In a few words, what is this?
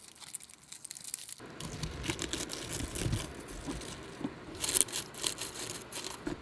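leaf litter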